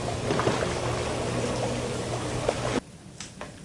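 Water lapping and trickling in an above-ground swimming pool. It cuts off suddenly about three seconds in to a quiet room, where a couple of faint snaps come from long beans being broken by hand.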